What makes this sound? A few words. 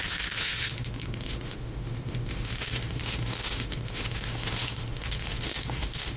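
card pack wrapper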